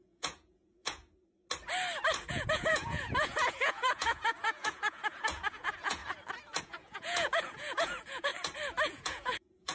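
Mechanical metronome ticking about once every two-thirds of a second. About two seconds in, a loud, dense run of rapid clicks with quick chirping rising-and-falling tones takes over and lasts until shortly before the end.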